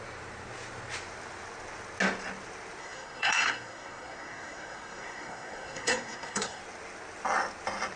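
A glass pot lid clanks twice against a steel saucepan and the stove as it is lifted off and set down, the second knock ringing briefly. Later a spoon clinks and scrapes in the pot as the noodles are stirred.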